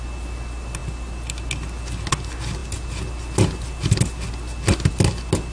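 Light clicks and taps of a small screwdriver and screws against a metal heatsink and circuit board as screws are set loosely into the stepper driver chips. A few faint ticks come first, then a cluster of sharper knocks in the second half.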